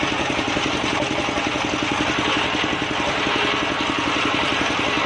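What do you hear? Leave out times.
Engine of a large circular saw bench running steadily, its blade spinning without a cut under way, with a couple of short sharp knocks.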